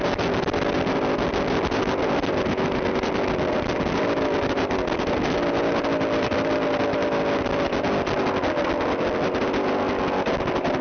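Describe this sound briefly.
Dirt bike engine running under a rider on a steep trail, heard from an onboard camera, with wind noise on the microphone; the engine note keeps rising and falling as the throttle changes.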